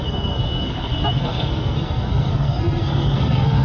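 Steady low rumble of background noise with faint, scattered voices in the pause between a speaker's sentences.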